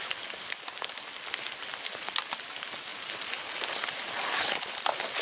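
Rain falling in woodland: a steady hiss with many small drop ticks, growing louder over the last second or so.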